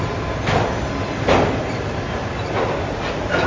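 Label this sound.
freight train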